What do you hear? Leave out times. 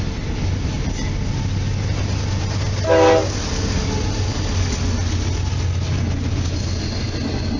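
Diesel freight train passing close by.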